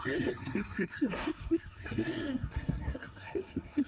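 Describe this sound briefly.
People laughing and snickering in quick, short repeated bursts.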